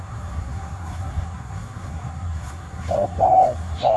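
Spotted dove cooing: a run of short coos that rise and fall in pitch, starting about three seconds in, over a low rumble.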